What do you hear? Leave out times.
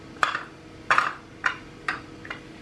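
Kitchen dishes and utensils clinking and knocking: a plate, a bowl and a glass lid going into and onto a stainless steel steamer.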